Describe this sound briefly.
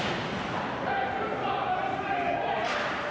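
Ice hockey rink sounds in an echoing arena.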